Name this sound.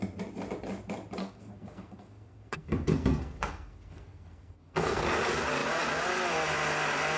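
blender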